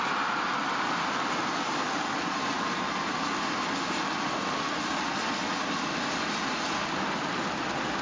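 Large arena crowd cheering and shouting steadily as a badminton match is won.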